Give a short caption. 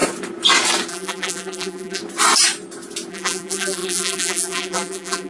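Irregular metallic clanks and knocks as a square-tube steel frame and its wheels are handled and fastened.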